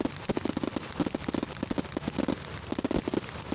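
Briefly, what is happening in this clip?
Aerial fireworks display.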